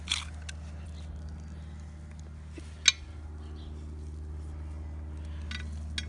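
A few light metallic clicks and taps as a wire valve-stem puller tool is threaded onto a new valve stem in a steel trailer wheel, the sharpest click about two and a half seconds in, over a steady low hum.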